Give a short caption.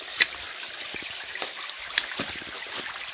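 Creek water running steadily, with a few sharp clicks over it.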